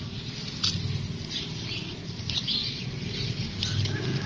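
Dry grass stalks rustling and crackling in scattered short bursts as a hand reaches in among them, over a low rumble.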